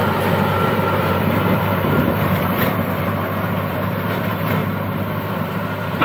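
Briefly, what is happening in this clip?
A 480 tractor's diesel engine running steadily as it drives a front-mounted reaper binder cutting wheat, fading slowly as it moves away.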